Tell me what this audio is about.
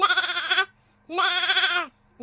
Sound effects > Animals
A baby goat kid bleating. Human imitation.